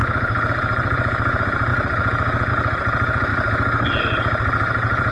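Yamaha ATV's air-cooled single-cylinder four-stroke engine idling steadily at rest, its quick firing pulses even throughout.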